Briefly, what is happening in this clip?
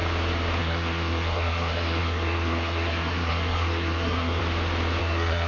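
Cessna 152's four-cylinder Lycoming O-235 engine and propeller droning steadily in cruise flight, heard inside the cabin as a loud, even low hum with overtones.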